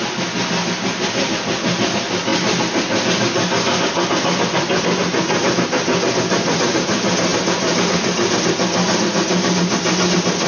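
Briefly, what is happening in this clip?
Narrow-gauge steam locomotive working a mixed train.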